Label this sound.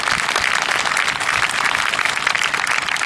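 crowd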